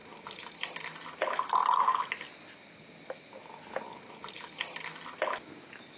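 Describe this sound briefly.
Spoon stirring liquid in a plastic jug.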